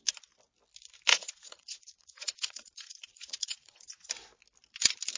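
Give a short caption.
Aluminium foil crackling and pattering under small grains, an ASMR imitation of rain: a dense, irregular stream of tiny high ticks and crinkles.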